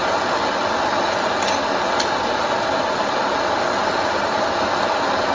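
Handheld butane blow torch burning with a steady hiss as its flame plays on a sheet of fabric, with two faint ticks about one and a half seconds in.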